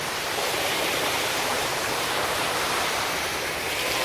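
Small waves washing onto a sandy beach, a steady surf hiss.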